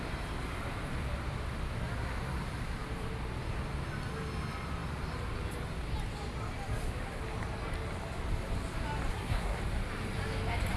Dayu St., Hualien City - walking in the Street
walking in the Street, Various shops voices, Tourists, Traffic Sound